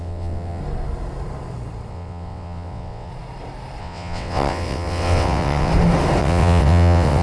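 Off-road SUV engine pulling the vehicle into and through a muddy water hole, with water and mud splashing around the wheels. The engine revs up about four and a half seconds in and runs loud through the mud near the end, with a knock and a thump as the vehicle drops into the hole.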